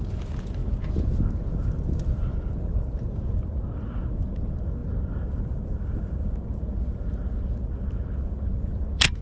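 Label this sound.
wind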